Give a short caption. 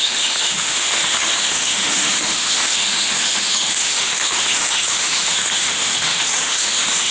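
Dense, continuous chorus of peeping from a large flock of newly arrived chicks, many high calls overlapping at a steady level.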